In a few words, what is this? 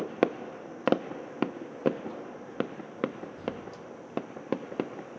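fireworks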